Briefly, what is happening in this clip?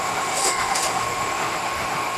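Stand mixer motor running steadily with a whine, the beater turning a bowl of cookie mixture.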